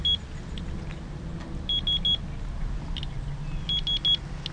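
Radiation Alert Inspector Geiger counter chirping: single short high chirps at irregular intervals, one per detected count, with runs of three or four quick beeps about every two seconds.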